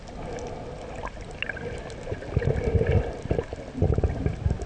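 Muffled underwater water noise heard by an action camera below the surface, with scattered faint clicks and low thumps that come thickest about two and a half seconds in and again about four seconds in.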